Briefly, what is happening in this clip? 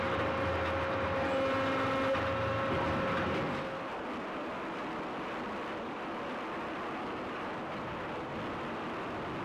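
Engine-room machinery of a 140-foot Bay-class icebreaking tug running: a steady mechanical hum with several high, steady whining tones.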